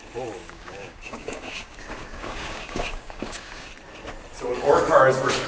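Footsteps, with a faint voice early on, then a man speaking close up for about the last second.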